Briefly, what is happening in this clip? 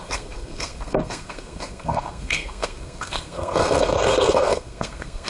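Close-up eating sounds: a person slurping spoonfuls of thick, icy soy-milk noodle broth (kongguksu) and chewing.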